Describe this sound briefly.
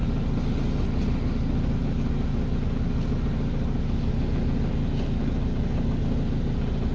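Over-the-range hood fan running: a steady low droning hum and rumble of vibration carried through the wall.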